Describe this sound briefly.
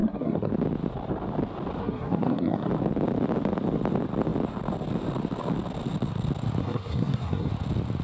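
A steady rushing, rumbling noise with no speech.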